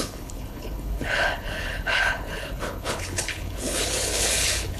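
Two people slurping spicy Korean fire noodles and drawing sharp breaths: a few short slurps, then a longer one near the end.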